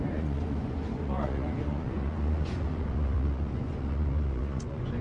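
Steady low hum of refrigerated frozen-drink dispensers and store coolers running, with faint voices in the background.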